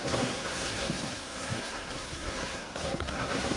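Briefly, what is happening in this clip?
Wind rushing over the camera microphone while skiing downhill, with skis hissing and scraping through snow in louder surges as the skier turns.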